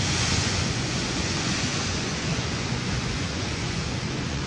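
Sea surf washing against the rocks below, a steady rushing noise with no break.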